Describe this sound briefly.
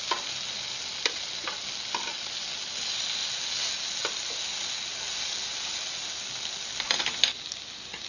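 Sliced meat, mushrooms and rice cakes sizzling on a hot tabletop grill plate, a steady frying hiss. Metal tongs click against the pan a handful of times as pieces are turned.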